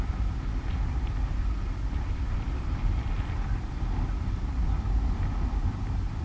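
A small boat moving slowly on the water: a steady low rumble from its motor and hull, with a faint wavering whine above it.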